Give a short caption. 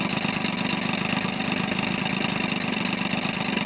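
Weedeater Featherlite 25cc two-stroke string-trimmer engine, converted for an RC plane with a gutted muffler and welded-on exhaust pipe, idling steadily while turning a propeller. It runs very smooth.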